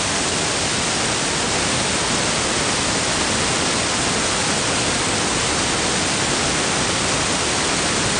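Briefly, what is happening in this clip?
Steady, even hiss of static, unchanging throughout, with no other sound on top of it.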